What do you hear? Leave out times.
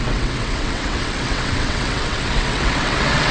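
Heavy tropical rain with a steady hiss.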